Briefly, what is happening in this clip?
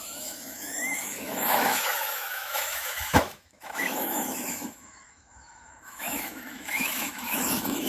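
Large electric RC cars running on a dirt track, their motors whining up and down in pitch in several waves as they accelerate and slow.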